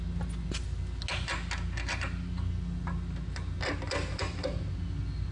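Sharp metal clicks and clacks, about eight of them scattered over a few seconds, as the parts of a quick-opening pipeline closure are worked by hand, over a steady low hum.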